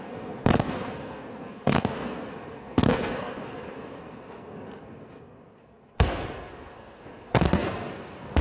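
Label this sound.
fireworks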